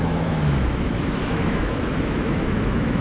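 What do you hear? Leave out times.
Car driving through city streets: steady engine and road rumble, with a low engine hum that rises and drops in pitch a few times as the car speeds up and slows.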